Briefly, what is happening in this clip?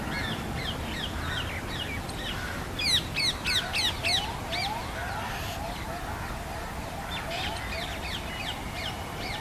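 Black-rumped flameback woodpecker calling in four bursts of rapid, high, sharp notes.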